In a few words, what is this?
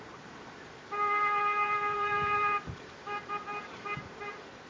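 vehicle horn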